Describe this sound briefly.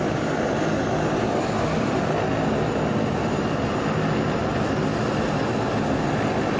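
CH-53 heavy transport helicopter running with its rotors turning: a loud, steady rotor and turbine noise with a faint high whine.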